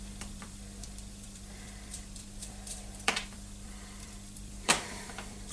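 A few faint ticks and two sharper clicks, about three and four and a half seconds in, from a small soldered part being handled between the fingers, over a steady low hum.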